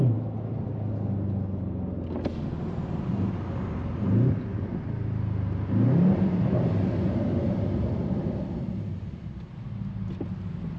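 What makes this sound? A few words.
car engine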